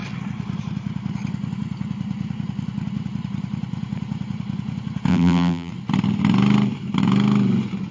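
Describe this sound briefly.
Can-Am Renegade 800 quad's V-twin engine revving hard in repeated bursts, the revs sweeping up and down as it climbs and rides off-road.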